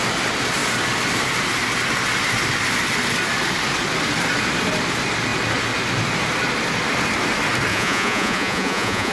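Model trains running on the layout's track, a steady rumble and whirr mixed with the hubbub of a busy shop.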